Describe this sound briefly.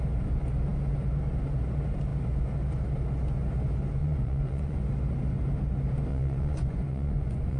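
Steady cabin drone of a Fiat Punto driving along a slushy, snowy road: a low, even engine hum under tyre and road noise, heard from inside the car.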